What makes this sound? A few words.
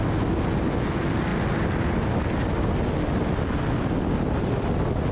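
motorcycle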